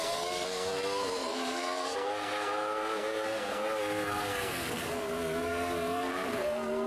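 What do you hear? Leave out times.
Wolf GB08 Thunder sports-prototype race car at full racing speed, its engine revving high. The pitch climbs and drops again and again as it accelerates and slows for corners.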